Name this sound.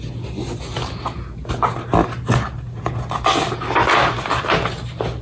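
paper pages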